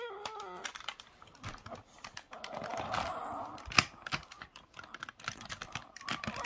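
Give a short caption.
Plastic clicks and clacks of a toy vehicle being pressed and handled.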